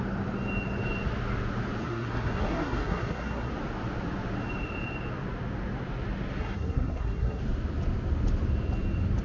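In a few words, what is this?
tram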